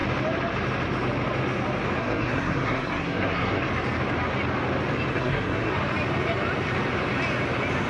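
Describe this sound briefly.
Fire truck engine running steadily close by, a low even hum that does not change.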